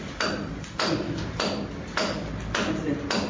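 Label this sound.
tool on concrete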